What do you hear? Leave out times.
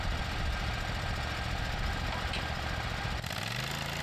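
Scag zero-turn mower engine running while towing a plug aerator across a lawn.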